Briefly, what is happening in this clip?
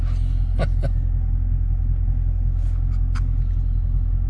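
Dodge Challenger Scat Pack's 392 V8 idling, heard from inside the cabin as a steady low rumble.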